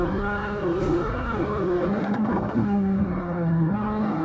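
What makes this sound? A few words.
RC car motor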